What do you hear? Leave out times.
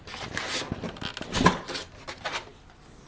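Polystyrene foam packing tray rubbing and scraping against the sides of a cardboard box as it is worked loose and lifted out.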